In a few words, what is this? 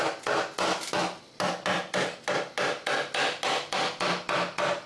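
hammer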